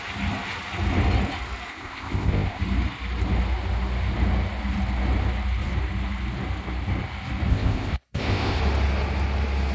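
Auto-rickshaw in motion, heard from inside its open cabin in a road tunnel: steady engine rumble with road and wind noise and a steady hum. The sound cuts out for an instant near the end.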